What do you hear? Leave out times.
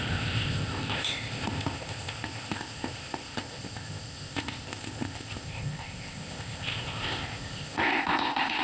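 Hand tools and small metal parts clicking and clinking against a Honda Activa scooter's aluminium engine crankcase as parts are fitted. Scattered light ticks run throughout.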